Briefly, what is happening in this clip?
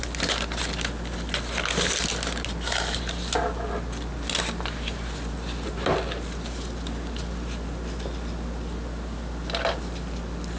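Parchment paper lining a plastic container crinkling and rustling in short irregular bursts as a spatula spreads whipped cream against it, with scattered light ticks.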